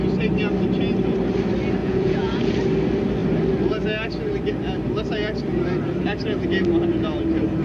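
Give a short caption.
Boat engine running steadily, a continuous drone with a held tone, with indistinct voices talking over it.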